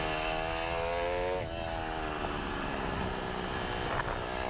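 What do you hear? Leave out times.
IMR GP20 pitbike's single-cylinder four-stroke engine at race pace from on board, revving up through the gears. The pitch climbs again and again and drops back sharply at each shift or lift-off into a corner.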